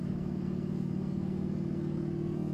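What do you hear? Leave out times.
Duramax 6.6-litre V8 turbo-diesel accelerating a pickup at quarter throttle, heard from inside the cab.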